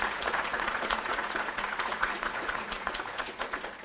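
Crowd applauding, dense clapping that thins out and fades near the end.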